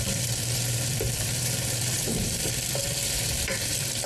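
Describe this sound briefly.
Pressed tofu cubes frying with a steady sizzle in the non-stick pot of a Hanabishi electric multi cooker, stirred and turned with a spatula that knocks against the pan a few times. The tofu was pressed and drained, so it fries without spattering.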